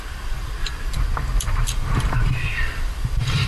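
Climbing rope being clipped into a carabiner on a sling, with a couple of sharp metallic clicks about halfway through, amid rustling of rope and gear.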